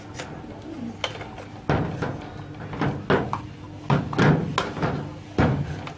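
Irregular hollow plastic clicks and knocks from a toy shotgun and its plastic drum magazine being handled and set down on a table. The loudest cluster of knocks comes about four seconds in.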